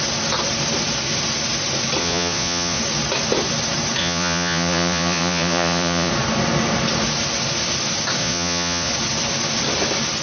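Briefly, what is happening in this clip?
Meat and celery stir-frying in a wok over a high-flame gas burner: a loud, steady sizzle with the stirring of the ladle, over a constant low hum from the burner.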